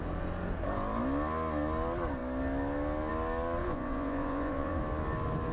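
KTM 390's single-cylinder engine accelerating hard from a stop. Its pitch climbs, drops twice at upshifts, then rises more slowly in the higher gear.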